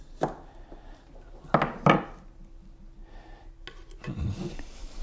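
Metal paint tin lid being prised open with a flat-bladed tool: a few sharp metallic clicks and knocks, the loudest pair about two seconds in as the lid comes free, then a low thud about four and a half seconds in.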